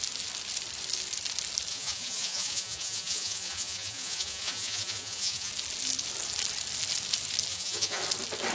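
Cheese-topped smash burger patties sizzling steadily on a hot steel flat-top griddle, with a constant run of fine crackling pops from the fat.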